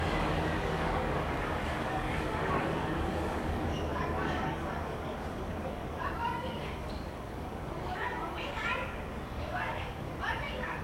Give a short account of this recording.
Captação de áudio interna para cena. Trabalho APS - Disciplina Captação e edição de áudio 2019/1